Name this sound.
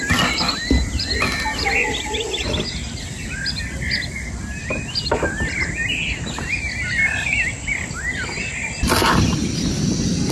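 knife chopping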